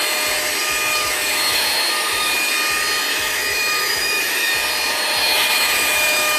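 Cordless handheld mini vacuum running with a steady whine and rushing air as its nozzle is pushed across a tabletop, sucking up bread crumbs.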